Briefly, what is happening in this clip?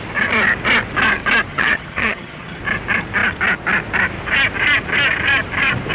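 Northern gannets calling.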